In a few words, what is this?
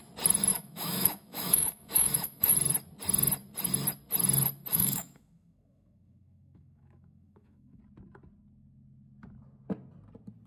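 tool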